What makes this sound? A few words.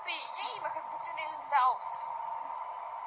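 train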